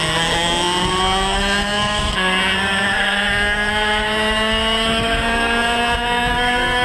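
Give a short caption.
Onboard sound of a two-stroke racing kart engine at full throttle, its pitch climbing steadily as the kart gains speed down the straights.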